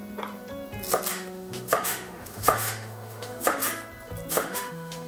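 Kitchen knife chopping fresh greens on a round wooden cutting board: separate knocks of the blade on the wood, about one a second.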